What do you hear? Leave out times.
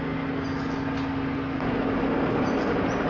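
Helicopter flying overhead.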